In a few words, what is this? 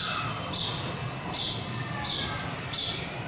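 bird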